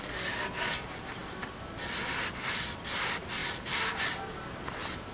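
Cloth rag rubbing over a painted tin canister in quick strokes, about two a second, wiping oil-paint antiquing into the surface and taking off the excess paint.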